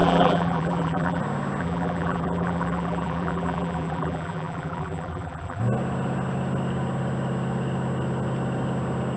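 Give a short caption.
1969 Corvette C3 Stingray's V8 engine under way.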